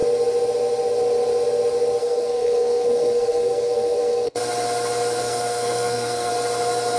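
Electric stand mixer running on low speed, beating cupcake batter, with a steady motor whine. Near the end it is switched off and the whine falls away as the motor winds down.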